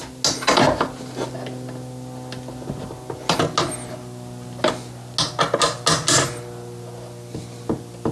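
Metal hand tool clicking and clinking on the subframe bolts as they are tightened: scattered sharp clicks, with a quick run of them about five to six seconds in.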